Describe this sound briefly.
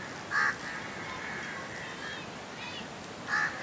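Crows cawing a few times, with a smaller bird chirping between the calls over steady outdoor background noise.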